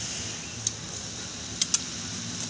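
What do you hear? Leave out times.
A steady low mechanical hum runs under the cooking.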